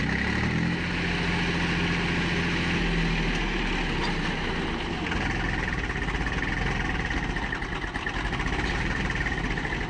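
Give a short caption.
Swaraj tractor diesel engine working under heavy load, pulling a sand-loaded trailer through wet, boggy sand.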